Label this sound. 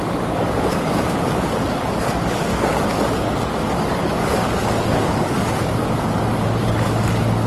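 ship engine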